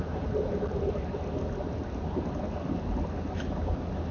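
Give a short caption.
Steady low road and engine rumble of a car driving at highway speed, heard from inside the cabin.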